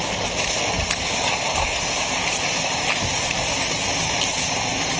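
A steady rushing noise with a couple of dull thuds, about one and two seconds in, as a truck tumbles and breaks up down a rocky mud slope.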